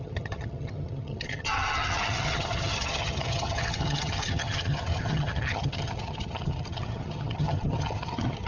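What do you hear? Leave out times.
A few sharp taps.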